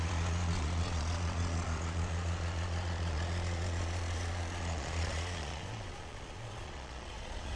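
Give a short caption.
A 12-valve Cummins 5.9-litre inline-six turbo diesel in a 1995 Dodge Ram running at low revs, its pitch shifting a little as the truck moves off.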